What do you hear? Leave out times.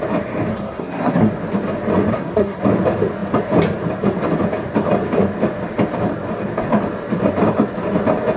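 Siemens iQ washing machine drum turning during the main wash: laundry and water tumbling and sloshing with a steady motor hum.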